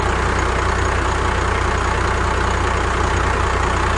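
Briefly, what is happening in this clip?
1995 Dodge Ram's 5.9-litre Cummins inline-six diesel idling steadily, heard close up with the hood open.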